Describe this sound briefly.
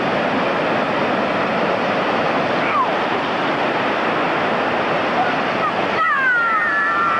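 Ocean surf breaking and washing steadily.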